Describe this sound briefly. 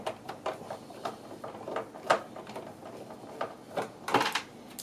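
Irregular clicks and clatter of plastic monitor casing parts and hand tools being handled while an LCD monitor is taken apart.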